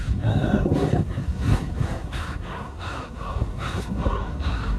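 A woman gasping for breath in quick, labored breaths, about three a second, many with a short voiced moan, as in breathing distress. Wind rumbles on the microphone underneath.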